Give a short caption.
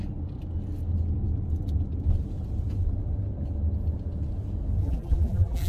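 Car driving along a road: a steady low rumble of tyres and engine.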